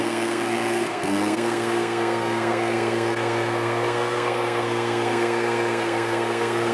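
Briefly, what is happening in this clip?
Wood-Mizer portable band sawmill running as it saws walnut logs.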